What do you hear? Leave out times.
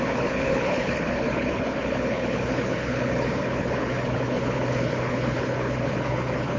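Baroness LM320AF ride-on four-wheel-drive mower running steadily while its front cutting deck mows through tall dry grass.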